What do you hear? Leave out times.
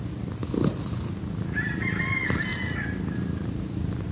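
Young tabby cat purring loudly and steadily, close up, with a few brief high chirps faintly in the background.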